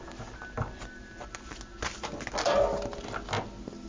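Oversized tarot cards being handled and shuffled: scattered soft rustles and taps, with one louder swish of cards about two and a half seconds in.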